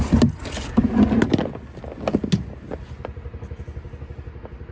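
Several sharp knocks and clatter from handling the plastic storage compartment and charging cable of an electric golf cart, in the first two and a half seconds, then a steady low rumble with a few small ticks.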